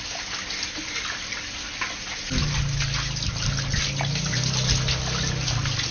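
Water running from a garden hose and splashing over a butchered pig carcass, with small clicks and taps from handling the meat. A low steady hum comes in about two seconds in and stops shortly before the end.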